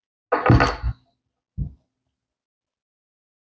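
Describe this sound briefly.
Bursts of sharp crackling and clicking as a plastic tool is worked around the edge of a cured fiberglass layup. This is the aluminum tape underneath starting to release from the part, not the fiberglass cracking.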